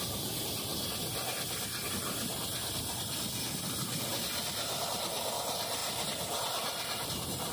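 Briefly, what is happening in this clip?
Train running along the line, heard on board: a steady, loud, even rush of noise with a lot of hiss, unchanging throughout.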